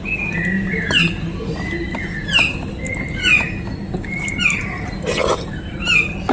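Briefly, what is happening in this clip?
A bird chirping repeatedly.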